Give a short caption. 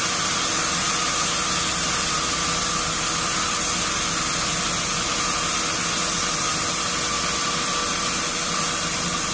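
Horizontal band sawmill cutting through a heavy log block. It makes a steady, even hiss with a few held tones underneath.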